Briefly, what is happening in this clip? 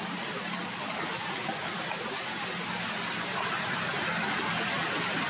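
Steady outdoor background hiss with a thin, constant high whine.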